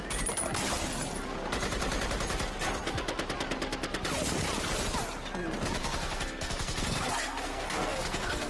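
Film soundtrack of a firefight: automatic rifle fire in rapid bursts of many shots a second, with brief pauses between bursts.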